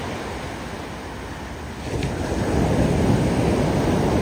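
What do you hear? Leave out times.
Ocean surf breaking on the beach and around pier pilings.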